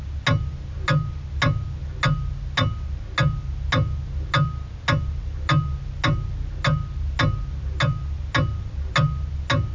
Meadow Way, Didcot, UK - pendulum wall clock ...
pendulum wall clock ... olympus ls 14 integral mics ... inside the casing with the door shut ... the clock is possibly 100+ years old ... recorded on possibly my last visit to the house ...
England, United Kingdom, 7 May 2021